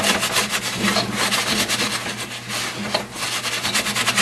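Paper towel rubbed and scrubbed quickly back and forth against the metal inside of a 1976 Bally pinball machine's chime box, dusting it out.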